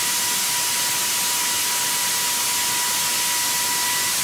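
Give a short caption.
N2O/thermoplastic hybrid rocket booster of about 10 kN thrust firing during a static hot-fire.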